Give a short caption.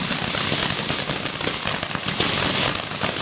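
Svea 'San Francisco' 15-stage ground fountain firework burning: a continuous hiss of spraying sparks with dense crackling.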